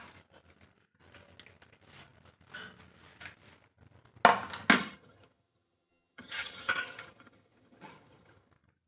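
Hands tossing sliced onion through raw chicken pieces in a stainless steel bowl, a soft rustling squish, with two sharp metal clinks a little under a second apart about four and a half seconds in.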